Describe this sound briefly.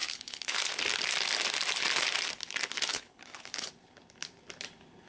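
Plastic bag of powdered sugar crinkling as it is squeezed and tipped, the sugar pouring out onto cream cheese in a bowl.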